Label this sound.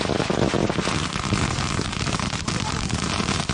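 fireworks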